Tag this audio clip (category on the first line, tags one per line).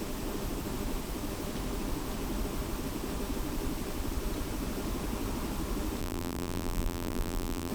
Soundscapes > Nature
Dendrophone
field-recording
soundscape
phenological-recording
nature
sound-installation
natural-soundscape
artistic-intervention
alice-holt-forest
weather-data
raspberry-pi
data-to-sound
modified-soundscape